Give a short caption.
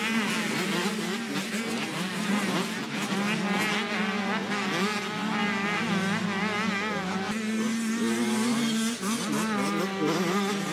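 Several motocross bikes running together, their engines revving up and down over one another in overlapping waves.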